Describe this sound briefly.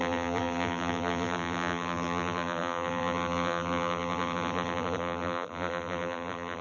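Kubota 21 hp mini tractor's diesel engine running steadily under load while pulling a fertilizer-drilling cultivator through the field.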